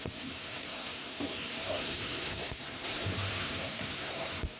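Sesame seeds sizzling in a hot nonstick pan as a little water poured over them boils off, stirred with a spoon. There are three sharp taps of the spoon on the pan, and the sizzle grows louder about two and a half seconds in.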